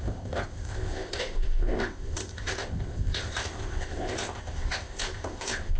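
Clear protective plastic film being picked at and peeled off a motherboard's metal I/O shield by hand: scattered small crackles and clicks.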